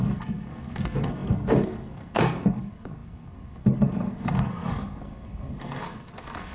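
Framed pictures knocking and thumping against a wall as they are lifted and set back, a series of knocks with the sharpest about one and a half seconds in, half a second later, and again about three and a half seconds in.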